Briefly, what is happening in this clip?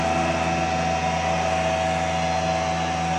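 Electric guitar and bass amplifiers left ringing in a steady feedback drone: a sustained high tone over a low hum, with no beat or pitch change.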